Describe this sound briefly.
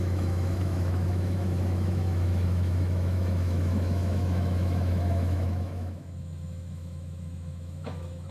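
Komatsu hydraulic excavator's diesel engine running hard as the machine tracks through deep mud: a loud, steady low drone.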